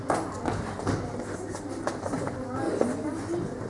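Indistinct chatter of children's voices in a classroom, with a few sharp knocks.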